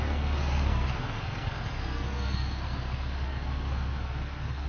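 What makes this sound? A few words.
vehicle engine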